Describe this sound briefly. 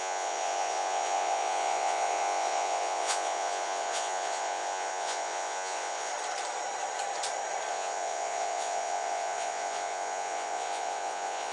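O gauge LionChief Plus Alco diesel locomotive running on three-rail track: a steady whir of its motor and wheels.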